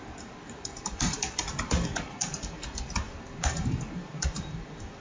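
Typing on a computer keyboard: a quick, irregular run of keystroke clicks that starts about a second in.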